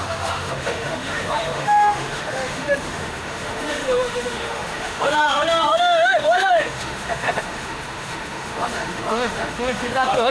Calcutta - Près de Nehru road
Ambiance urbaine
West Bengal, India, 4 December 2002, 16:15